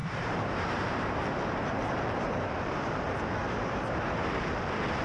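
Steady, loud rush of wind buffeting the microphone of a pole-held camera during a tandem paraglider flight.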